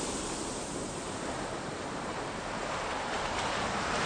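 Sea waves and wind, a steady rushing noise.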